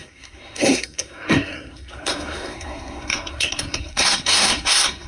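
Cordless driver run in three short bursts near the end, turning the bolts of a blower motor's mounting bracket, after scattered clicks and taps of tools and metal parts being handled.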